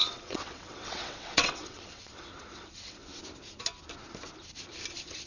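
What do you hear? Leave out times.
Helios hand ice auger being handled: metal parts clank and click as it is lifted and its handle is fitted and locked at the clamp. The loudest clank.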